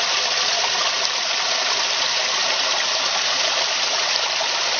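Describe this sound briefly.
Small waterfall of many thin streams splashing over mossy rock ledges into a shallow pond: a steady rush of falling and splashing water.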